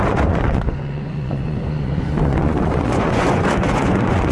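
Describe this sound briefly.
Wind rushing over the microphone of a moving cruiser motorcycle, covering the engine.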